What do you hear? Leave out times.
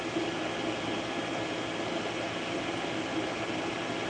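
FDM 3D printer running a print: the print head's cooling fans whir steadily under the hum and whine of the stepper motors moving the head, with a few faint high clicks.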